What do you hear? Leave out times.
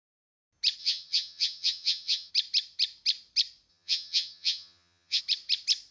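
Prinia (prenjak) calling.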